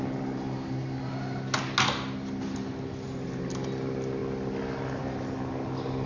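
Steady machine hum, with a short metallic scrape and click about one and a half seconds in from a screwdriver working the terminal screw of a push-button switch.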